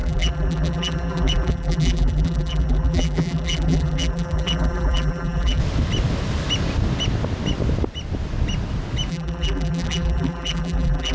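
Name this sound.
oystercatcher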